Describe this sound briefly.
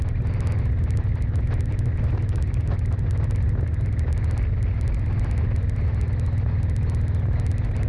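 Steady low rumble of a vehicle driving at speed on a highway, road and engine noise mixed with wind buffeting the microphone.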